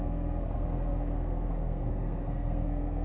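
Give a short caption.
A car engine idling steadily, heard from inside the cabin.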